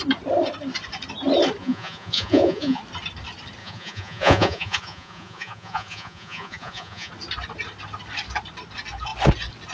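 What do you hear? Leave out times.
Pakistani flying pigeons cooing in a loft.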